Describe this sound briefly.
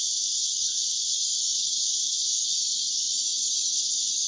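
A loud, steady high drone of cicadas.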